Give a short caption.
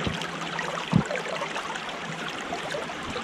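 Small river flowing over a shallow current: a faint, even rush of water with small clicks, broken by a few short knocks now and then.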